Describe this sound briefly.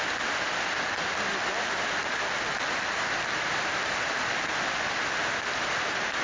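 Light rain falling steadily: an even soft hiss with scattered small drip ticks.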